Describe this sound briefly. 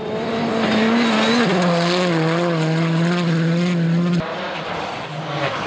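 Rally cars running flat out on a gravel stage, one after another: engines revving hard, pitch climbing and dropping sharply through quick gear changes as each car brakes and accelerates.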